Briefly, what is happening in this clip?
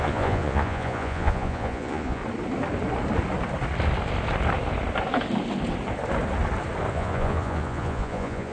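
Wind buffeting the microphone: loud, irregular low rumbles over a steady rushing noise, from being carried along in the open.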